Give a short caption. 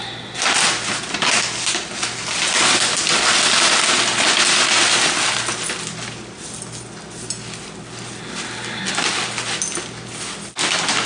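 Plastic bag of horticultural charcoal being handled.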